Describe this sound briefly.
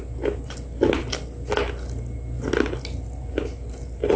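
A person biting and chewing something crunchy close to the microphone.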